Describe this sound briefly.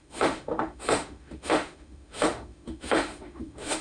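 Kitchen knife slicing a cucumber on a cutting board, each cut ending in a sharp knock of the blade on the board. A few scattered cuts.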